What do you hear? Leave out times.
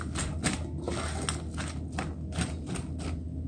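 Metal spoon stirring popcorn in a stainless steel pan, scraping and clinking against the pan in irregular bursts with short pauses, as toffee sauce is mixed through the popcorn to coat it.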